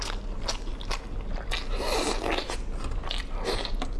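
Close-miked biting and tearing at a roast chicken leg, a quick series of sharp, crackly crunches as the meat and skin are pulled off with the teeth.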